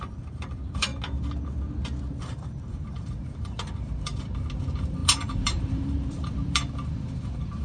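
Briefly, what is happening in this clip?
Irregular metallic clinks and clicks of hand tools and a thin sheet-metal heat shield being worked loose.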